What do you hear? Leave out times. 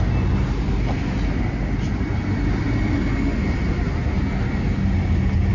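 Road traffic: a motor vehicle's engine running with a steady low rumble.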